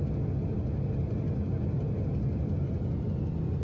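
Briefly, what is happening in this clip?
Loud, steady low rumble of a Boeing 777's engines and airflow heard inside the passenger cabin, with no break. The right engine has failed: its front cowling is torn away and its core is on fire.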